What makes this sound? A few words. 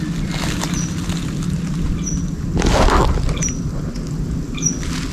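bird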